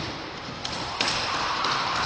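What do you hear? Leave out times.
Jump rope slapping a hardwood floor and shoes landing, a steady run of light taps, jump after jump.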